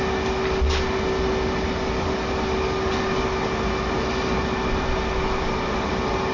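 Steady hum of shop machinery. A sharp metallic click comes about a second in and a few light clinks around five seconds, as a steel hex nut is spun by hand onto a freshly cut thread on a steel rod to test its fit.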